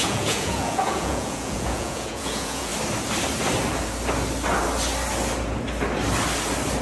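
Steady mechanical noise of a large lumber workshop: a low machine hum under a noisy wash, with a few short knocks.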